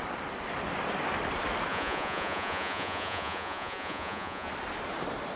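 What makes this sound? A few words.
ocean waves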